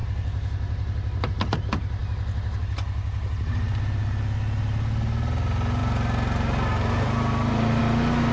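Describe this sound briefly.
Side-by-side utility vehicle's engine running as it is put in gear and driven, heard from the driver's seat.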